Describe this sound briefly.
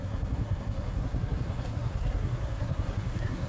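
Yamaha M-Slaz motorcycle's single-cylinder engine running under way, with steady wind and road noise.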